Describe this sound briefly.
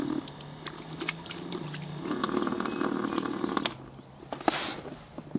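Water from a battery-powered Dometic GO electric faucet running over hands being washed and splashing into a camp sink, the sound changing as the hands move in and out of the stream.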